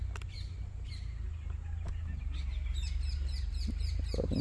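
Small birds chirping: scattered short high calls, then from about three seconds in a fast, regular run of high chirps, about five a second.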